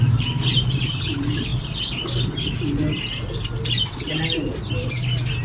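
A caged flock of budgerigars (Australian parakeets) chattering and chirping non-stop, many birds calling over one another. A steady low hum runs underneath.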